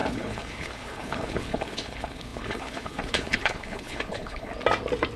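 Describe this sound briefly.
Water at a rolling boil in a large pot, bubbling and hissing, while leafy greens are stirred and pushed down into it with chopsticks, with scattered clicks of the chopsticks and pot.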